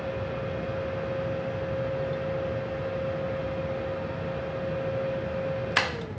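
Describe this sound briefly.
Multipro MIG-MMA/TIG 160 A-SC inverter welder running with a steady fan hum and a high whine.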